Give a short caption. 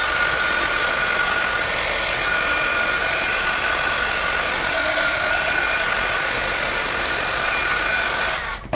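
Craft heat gun running, a steady blowing hiss with a steady high whine, as it dries ink mist on a fabric flower.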